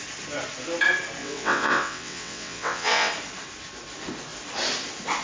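A few short clinks and taps from hands and a pencil working on cello strings at the nut, the loudest about three seconds in.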